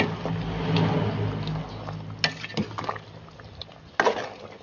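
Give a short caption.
A metal ladle stirring a pot of simmering curry: liquid sloshing, with about a dozen sharp knocks of the ladle against the side of the aluminium pot.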